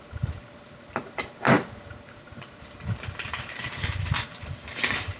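Plastic building bricks clicking together by hand, a few sharp clicks with the loudest about a second in, followed by soft rustling and clattering of loose plastic pieces being picked through on a table.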